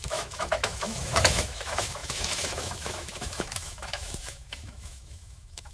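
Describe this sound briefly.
Dry fallen leaves and twigs crackling and rustling under a person's feet and hands, an irregular run of crunches and snaps.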